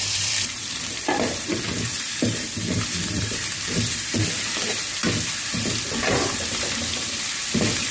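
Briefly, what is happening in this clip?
Sliced onions sizzling in hot oil in a steel wok, with a metal slotted spatula scraping and clinking against the pan as they are stirred.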